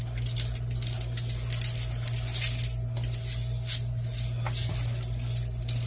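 Sesame seeds sprinkled by hand over egg-washed bread dough, with a few faint light ticks as seeds land on the dough and the metal baking sheet, over a steady low hum.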